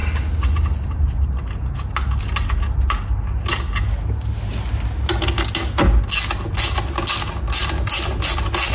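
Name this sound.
ratchet wrench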